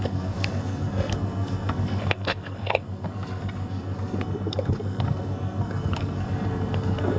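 Safari vehicle's engine idling with a steady low hum, with a few short sharp clicks and snaps scattered over it.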